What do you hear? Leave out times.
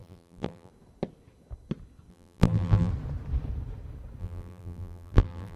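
Japanese aerial firework shells bursting overhead.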